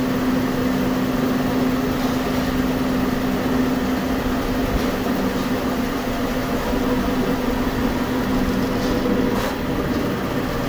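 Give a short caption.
Enclosed FDM 3D printer running a print: a steady hum of fans and stepper motors.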